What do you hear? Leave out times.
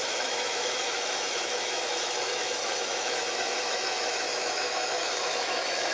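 1959 KitchenAid KD-12 dishwasher's pump motor running with a steady whir and a low hum. The tub is still empty, so the impeller spins with no water to grab and the wash arm is not turning yet.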